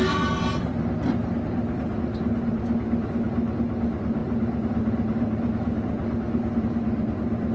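A boat's engine running with a steady low drone and a constant hum. A harmonica note trails off about half a second in, and the harmonica starts playing again near the end.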